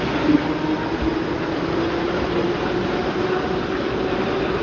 Soundscapes > Urban
A passing tram moving away while accelerating on a busy street. Recorded from an elevated position relative to the tram, using the default device microphone of a Samsung Galaxy S20+. TRAM: ForCity Smart Artic X34